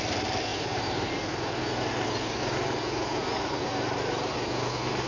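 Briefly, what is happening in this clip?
Motorcycle engine of a Philippine tricycle running steadily while under way, with the steady low hum of the ride and passing street traffic around it.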